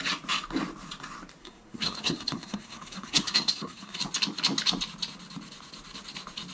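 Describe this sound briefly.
A wooden scratch stylus scratches quick, short strokes through the black coating of a scratch-art card, pausing briefly a few times.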